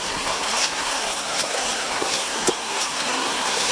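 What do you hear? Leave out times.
North Fork of the Virgin River flowing over rocks in a shallow stream.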